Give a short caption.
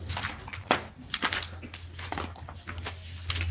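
Pages of case files being turned and shuffled: a scatter of short rustles and clicks over a steady low mains hum.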